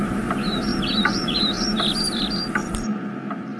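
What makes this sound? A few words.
chirps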